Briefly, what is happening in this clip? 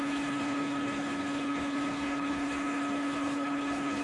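Steady cabin drone of an Airbus A321-211's CFM56 turbofan engines running at a constant setting: an unchanging low hum with many higher steady tones over a rushing hiss.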